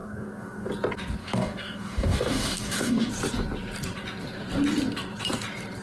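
A plastic spoon clicking and scraping against a glass dish while it stirs colouring into slime, in short irregular spells. About one and a half seconds in there is a sharp click and a dull thump.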